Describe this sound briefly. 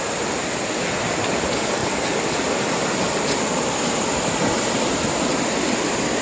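Swift, high-running muddy river rushing over shallow rapids.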